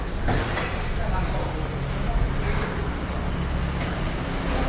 Ln., Sec., Mingzhi Rd., Taishan Dist. - Walking in the alley
alley, Traditional market, Traffic sound
Taishan District, 明志路三段182巷34號